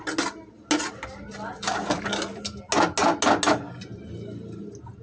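Metal ladle stirring cooked greens and lentils in a metal pressure cooker, clattering and scraping against the pot in several quick bursts, then quieter stirring over the last couple of seconds.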